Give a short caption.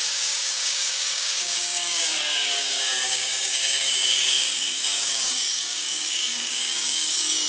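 Angle grinder with a metal cut-off disc cutting through the steel tubing of an IBC tote cage.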